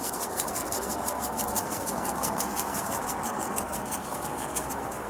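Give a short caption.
Rub being sprinkled and pressed into a raw brisket by gloved hands.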